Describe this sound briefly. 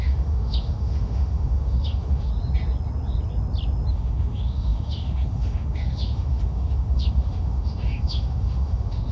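Many small birds chirping in short, quick calls.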